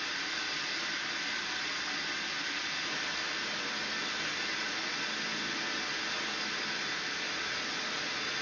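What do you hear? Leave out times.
A click.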